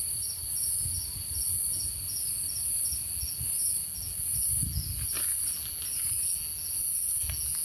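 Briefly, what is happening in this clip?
Night insects chirping steadily, crickets among them.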